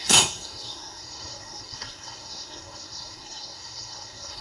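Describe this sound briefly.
Drawing tools handled on paper: a few faint scrapes.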